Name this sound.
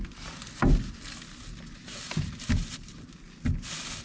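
power saw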